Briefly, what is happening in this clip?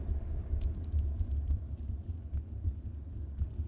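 Wind buffeting an action camera's microphone while cycling, a loud, uneven low rumble.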